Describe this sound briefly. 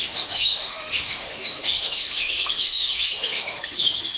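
A large flock of budgerigars chattering.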